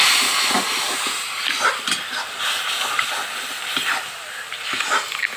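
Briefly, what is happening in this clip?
Masala paste sizzling as it fries in a metal kadhai, with a metal ladle scraping and clinking against the pan as it is stirred.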